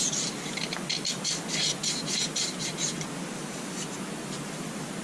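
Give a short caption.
The two loose steel blades of a dismantled pair of Wilkinson Sword scissors being handled and rubbed together.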